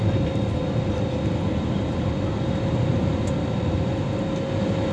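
Jet airliner cabin noise: the engines and rushing air heard from a window seat over the wing as the plane climbs after takeoff, a steady low rumble with a constant hum.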